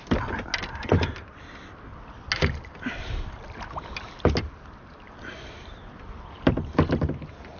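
Plastic kayak hull knocked and bumped about half a dozen times at irregular intervals as gear and fishing tackle are handled in the cockpit.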